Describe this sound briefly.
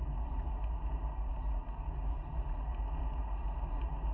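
Steady wind and road noise picked up by a bike-mounted GoPro while riding, heaviest in a low rumble of wind buffeting the microphone. A few sharp clicks or rattles cut through it here and there.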